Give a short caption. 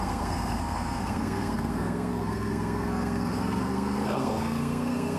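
Sport motorcycle engine pulling away from slow traffic.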